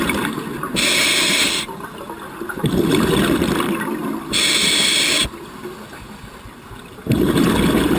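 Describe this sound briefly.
A scuba diver breathing through a regulator underwater: a hiss on each inhale.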